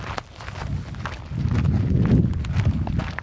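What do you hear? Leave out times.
A child's footsteps on dry dirt and gravel: a quick, irregular run of crunching steps over a steady low rumble.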